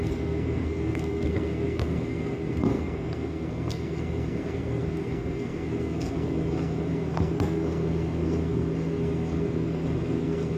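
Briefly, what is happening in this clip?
Eating by hand and with a spoon: light clicks and scrapes against a plate and a plastic salad container.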